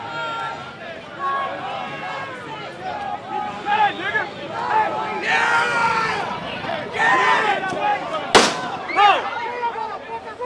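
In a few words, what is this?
gunshot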